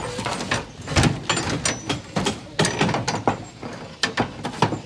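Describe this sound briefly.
Steel reinforcing bars clinking and scraping against each other in irregular sharp knocks as the rebar mesh of a concrete deck is levered up and propped on spacers.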